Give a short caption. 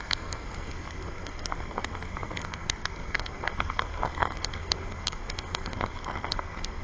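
Raindrops striking the handlebar-mounted camera and scooter in irregular sharp ticks, over a steady low rumble of wind and the moving scooter.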